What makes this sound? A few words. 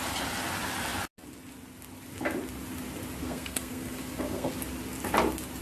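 spatula stirring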